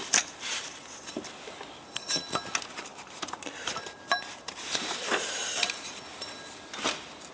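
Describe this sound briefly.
Hands working a rubber timing belt onto the crankshaft pulley and around the tensioner of a Toyota 4A-FE engine: quiet, irregular light clicks, taps and rustling of belt, fingers and sleeve against the metal parts.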